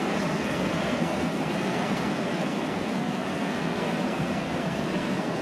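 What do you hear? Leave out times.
Long freight train of open wagons rolling steadily through, hauled by a ZSSK Cargo class 131 electric locomotive.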